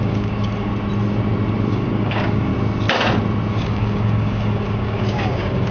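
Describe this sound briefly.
A vehicle engine idling with a steady low hum, under scattered sharp clanks, knocks and scrapes of metal and debris, with faint voices.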